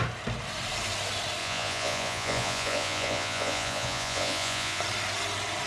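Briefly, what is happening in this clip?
Chicken pieces tipped into a cast-iron pot of sautéing onion, carrot and garlic.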